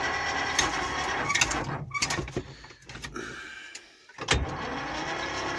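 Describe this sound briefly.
Electric starter cranking the cold two-cylinder diesel of a T-25 tractor on a weak, run-down battery; the engine does not catch.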